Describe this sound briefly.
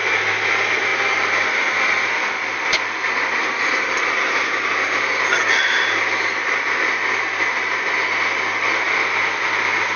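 Tractor engine running steadily under load, heard from inside the cab while pulling a disc through a field.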